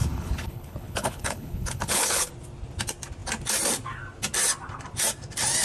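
Handling noises: an irregular series of short scrapes, rustles and clicks, about eight of them.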